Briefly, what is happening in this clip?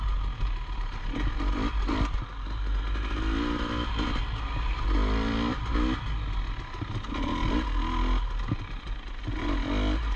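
Dirt bike engine revving up and down over and over as it is ridden over rough ground, with clattering from the bike and a steady low rumble underneath.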